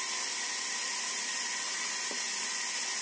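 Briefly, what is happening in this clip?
Sawmill band saw running: a loud, even hiss with a faint steady whine underneath.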